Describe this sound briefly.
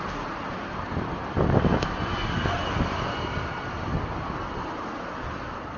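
City road traffic.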